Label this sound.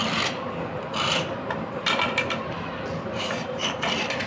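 slate pencil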